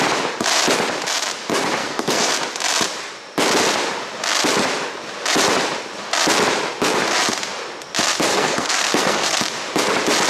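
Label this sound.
firework cake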